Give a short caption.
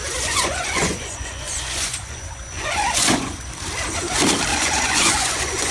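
Electric radio-controlled rock crawler driving over rocks in irregular starts and stops: a faint motor whine comes and goes, with tyres scraping stone and dry leaves crunching.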